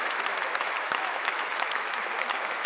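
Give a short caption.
Large audience applauding, the clapping slowly dying down.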